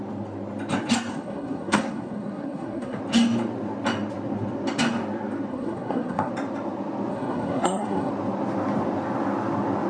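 Irregular metal knocks and clanks as steel mould segments and tools are handled around a tractor tyre. One sharp, ringing metal clink comes about seven and a half seconds in, over a steady background noise that rises slightly near the end.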